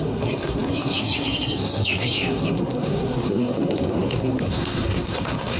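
Birds chirping in a background soundscape track over a steady low noise, with a run of quick chirps about one and a half to two and a half seconds in.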